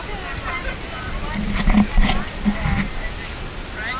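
Indistinct voices, with a cluster of low knocks and thumps around the middle; the loudest comes about halfway through.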